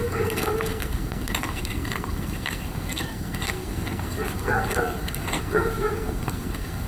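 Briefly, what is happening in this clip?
Small dog gnawing a hard dried chew bone: faint, irregular crunching clicks of its teeth on the chew.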